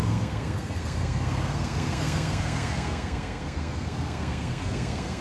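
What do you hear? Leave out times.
City street ambience: steady road traffic with vehicles passing, a low rumble that swells and fades a few times, and indistinct voices of passersby.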